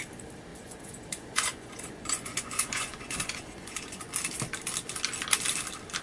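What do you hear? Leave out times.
Steel pull-through cleaning chain clinking against a Mauser K98 rifle as it is fed through the barrel.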